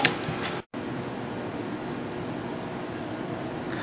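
A few light clinks of glass jars and metal lids being handled, then an abrupt cut to faint, steady room tone.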